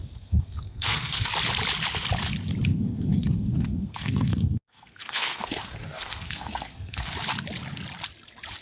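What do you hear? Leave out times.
Shallow muddy water splashing and sloshing as a person wades through it and plunges a woven bamboo plunge-basket fish trap into the water. There are a few sharp knocks.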